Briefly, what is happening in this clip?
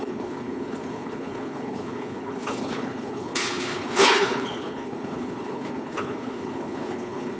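Daub Slim vacuum dough divider running with a steady hum from its vacuum pump.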